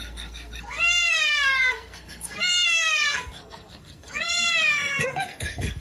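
Cat meowing loudly three times while being washed in a sink, each long meow rising and then falling in pitch.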